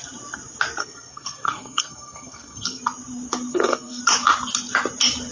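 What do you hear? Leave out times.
Close-miked chewing of crunchy food.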